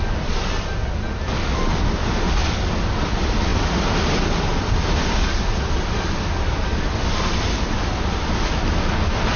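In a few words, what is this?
ocean waves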